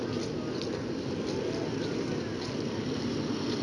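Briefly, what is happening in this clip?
Several go-kart engines running as the karts drive around the track, a steady drone with a few faint rises and falls in pitch.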